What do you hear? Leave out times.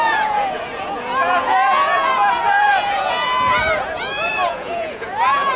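Passing parade group shouting and calling out in high voices, short cheers one after another.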